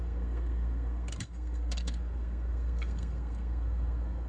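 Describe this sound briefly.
A steady low hum throughout, with scattered small clicks and crackles as freshwater crab shells are cracked and pulled apart by hand.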